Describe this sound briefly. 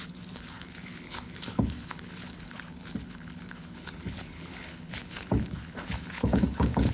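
A nori sushi roll being rolled and squeezed by hand inside a cloth tea towel on a wooden board.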